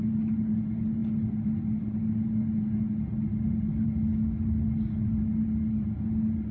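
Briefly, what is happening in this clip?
Steady cabin drone of a Boeing 777-300ER taxiing with its GE90 engines at idle.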